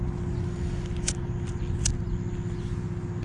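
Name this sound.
rumble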